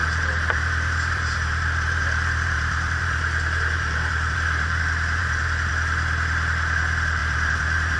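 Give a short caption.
Cessna 152's four-cylinder Lycoming O-235 engine and propeller idling steadily, heard from inside the cabin.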